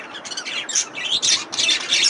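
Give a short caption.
Small pet parrots in an aviary, budgerigars and a cockatiel, chattering and chirping as a dense, overlapping chorus.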